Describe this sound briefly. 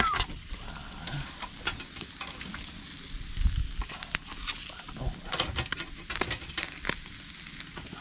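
Fish grilling over charcoal embers: steady sizzling with many scattered crackles and pops.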